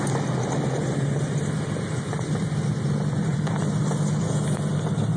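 Cessna 310's twin piston engines throttled back during the landing rollout, a steady drone heard inside the cabin.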